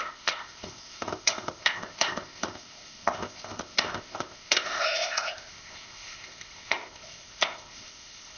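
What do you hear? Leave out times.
Lean ground meat browning in an electric skillet: a low sizzle under many sharp taps and scrapes as a fork and spatula chop and stir it against the pan, with a few longer scrapes now and then.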